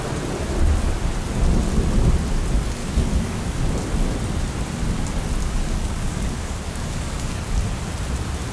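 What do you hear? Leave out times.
Thunderstorm.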